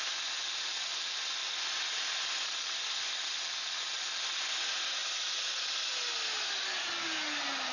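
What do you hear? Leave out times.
Small, low-powered angle grinder with a thin 2 mm cutting disc running at full speed, a steel kitchen knife's edge held against the disc and being ground with a steady hiss.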